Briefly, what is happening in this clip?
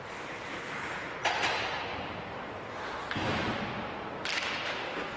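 Ice hockey play in an echoing rink: a few sharp cracks of sticks and puck striking.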